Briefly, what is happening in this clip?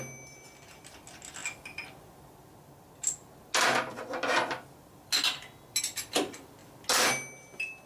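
Metal hand tools clinking and knocking against the engine as spark plugs are taken out of a Harley-Davidson Panhead: scattered, irregular clanks, a few ringing briefly.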